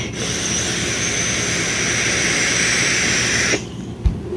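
Vape mod firing ceramic coils in a rebuildable dripping atomizer as a draw is taken: a steady hiss and sizzle of vapour and air pulled through the atomizer. It breaks briefly at the start and cuts off a little before the end, followed by a soft thump.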